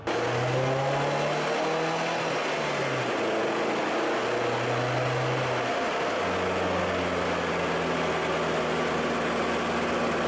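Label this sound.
car engine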